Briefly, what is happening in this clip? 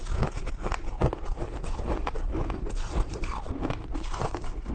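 Shaved ice with milk powder being chewed close to the microphone, a dense run of crisp crunches.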